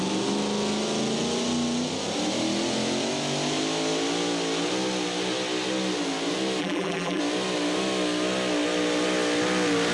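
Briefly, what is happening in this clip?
Supercharged Super Modified two-wheel-drive pulling truck's engine at full throttle pulling the sled.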